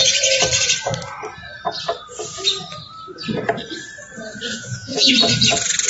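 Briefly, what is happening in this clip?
House sparrows chirping.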